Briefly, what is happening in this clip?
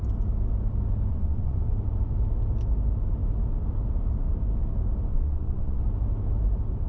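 Steady road and engine noise inside a car's cabin while it drives at highway speed: an even low rumble, with a few faint clicks scattered through.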